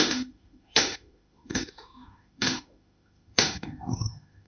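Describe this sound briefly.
A knife slicing a halved avocado held over a plastic bowl: about seven sharp, irregular clicks and knocks as the blade cuts and the slices land.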